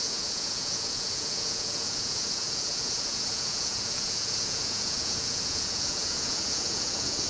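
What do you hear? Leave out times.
Cicadas singing in a steady, high buzzing chorus.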